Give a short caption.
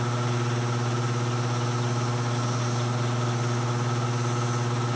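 Steady low mechanical hum at one unchanging pitch, like machinery idling, with a few faint clicks.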